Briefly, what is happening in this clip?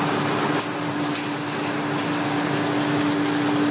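Olive-processing machinery running steadily, a loud mechanical noise with a constant droning tone.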